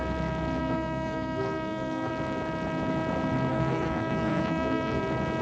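Parrot Disco fixed-wing drone's electric motor and pusher propeller running at a steady speed: an even, high whine of several pitches held constant, over a rush of air.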